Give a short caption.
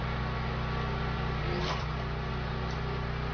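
Wolfe Ridge 28 Pro log splitter's small gas engine running steadily, with a handful of sharp knocks and cracks scattered through as split firewood is pushed off and handled on the steel table.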